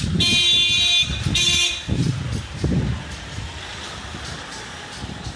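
A vehicle horn honks twice, a toot of most of a second followed by a shorter one, over low street traffic noise.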